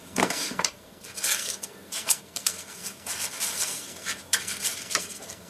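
Paper and plastic packaging crinkling and rustling in the hands in short irregular crackles as a parcel is unwrapped.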